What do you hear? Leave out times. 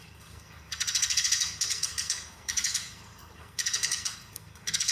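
Eurasian tree sparrow chirping in fast, rattling rolls, bout after bout with short gaps between them. This is the rolling 'fighting' call of a tree sparrow.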